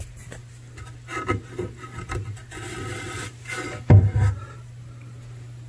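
Handling noise of a wooden box on a workbench: scattered rubbing and scraping of wood, then one sharp wooden knock about four seconds in.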